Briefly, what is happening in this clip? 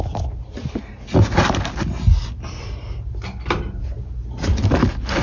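Fidget toys being handled and set into a wire basket.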